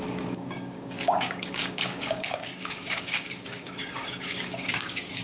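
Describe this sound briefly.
A wire whisk beating baking powder into a thin egg, milk and oil mixture in a glass bowl: quick, quiet wet clicks and small splashes of the liquid.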